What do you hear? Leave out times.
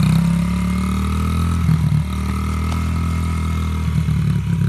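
Honda XR mini dirt bike's small four-stroke single-cylinder engine running as it is ridden, its pitch rising and falling with the throttle.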